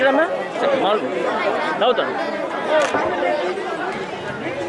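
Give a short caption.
Many people talking at once: overlapping crowd chatter with no single clear voice, and a couple of short sharp clicks.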